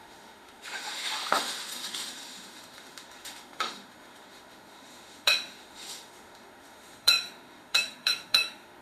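Soaked rice poured into a pot of water with a brief splashing rush about a second in, followed by sharp metallic clinks of a spoon against the metal cooking pot, about six in all, the last few in quick succession.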